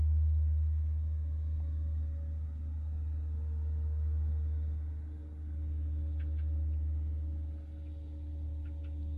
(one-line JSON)
{"title": "Kanaleneiland, Utrecht, The Netherlands - hydro + pot resonance", "date": "2014-03-12 14:57:00", "description": "Hydrophones in canal + stereo microphone", "latitude": "52.07", "longitude": "5.11", "altitude": "3", "timezone": "Europe/Amsterdam"}